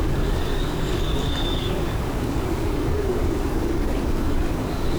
Soundscapes > Nature
20250312 Collserola Birds People Nice
Collserola, Nice